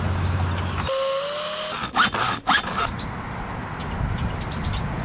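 A small handheld power tool running briefly with a steady whine that rises slightly, after a low steady hum, then two or three sharp knocks of handling and a steady outdoor hiss.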